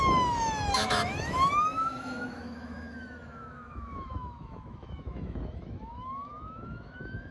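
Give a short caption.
Fire truck sirens wailing.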